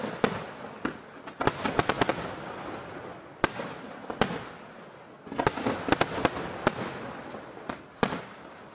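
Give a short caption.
Aerial firework shells bursting in volleys.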